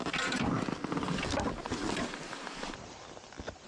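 Irregular crackling, scraping steps on a dry, stony dirt trail, with rustling, loudest in the first three seconds; after that a few fainter separate footsteps.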